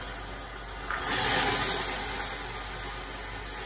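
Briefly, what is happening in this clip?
Water poured a little at a time into hot caramelised sugar in an aluminium pan, which hisses and bubbles up hard as it hits.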